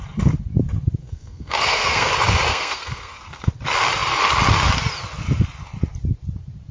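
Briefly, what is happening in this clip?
Power saw cutting tree branches in six short bursts, its motor whine rising and falling within each cut and dropping away in the pauses between.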